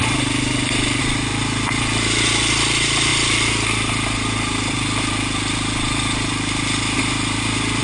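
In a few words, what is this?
ATV engine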